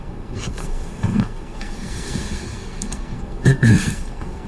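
A few faint, scattered clicks of a computer keyboard, with a short low vocal sound near the end.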